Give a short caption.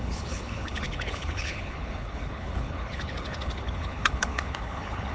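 Street traffic: a steady low rumble.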